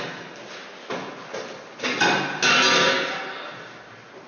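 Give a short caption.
Irregular metal knocks and clanks from working on an exhaust pipe under a pickup truck, about eight or nine in all.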